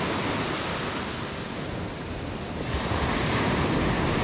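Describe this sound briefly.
Surf breaking on the shore.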